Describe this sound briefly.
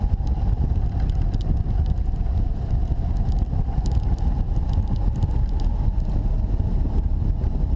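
Airflow buffeting the microphone of a camera mounted on a hang glider in flight: a loud, steady low rumble of wind noise. A faint whistle that slowly wavers up and down in pitch runs underneath.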